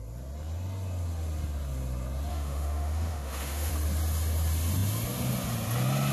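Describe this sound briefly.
Ford Ranger pickup's engine driving off, its pitch rising and falling as the revs change.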